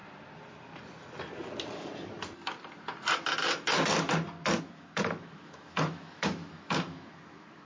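Handling noise around a countertop microwave in a cabinet niche: a longer scraping clatter about three and a half seconds in, then several sharp knocks about half a second apart.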